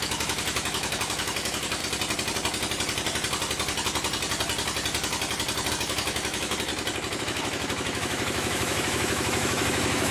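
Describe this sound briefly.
Band sawmill running as a large mahogany log is fed through the blade, a loud, steady mechanical drone with the noise of the cut.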